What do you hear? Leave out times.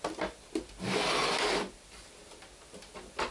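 Clicks, knocks and rattles of the plastic case of an Apple ProFile external hard drive being handled and opened with a screwdriver.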